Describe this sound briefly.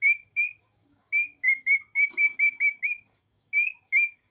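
Excited singing of a male cockatiel.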